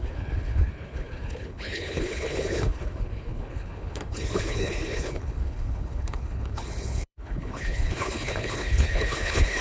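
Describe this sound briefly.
Radio-controlled truck's electric motor and drivetrain whining, swelling and easing as the truck speeds up and slows while plowing snow.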